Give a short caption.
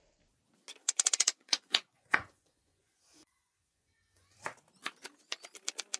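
Kitchen knife chopping shallots on a wooden log cutting board: three quick runs of rapid taps, with single heavier knocks of the blade on the wood in between.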